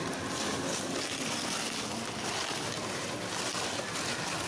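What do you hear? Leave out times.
Dry leaf litter rustling and twigs crackling under monkeys moving over the forest floor: faint, irregular crunches with a few sharper snaps.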